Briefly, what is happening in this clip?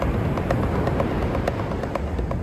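Wooden drumsticks tapping a drum practice pad in an even stream of strokes, playing the inverted paradiddle (right-left-left-right, left-right-right-left) with slightly stronger downbeat strokes, over a steady low rumble of wind and surf.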